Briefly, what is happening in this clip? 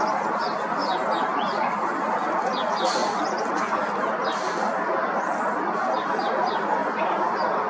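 Small birds chirping repeatedly in quick short calls over a steady background rush.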